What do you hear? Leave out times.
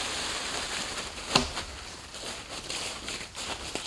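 Dry fallen leaves rustling and crunching underfoot as a dead log is lifted and dragged away through the leaf litter.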